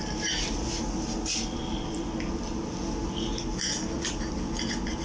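Knife and fork cutting through a soft rolled crepe on a plate: faint scrapes and light clicks of the cutlery against the plate, the sharpest click about three and a half seconds in.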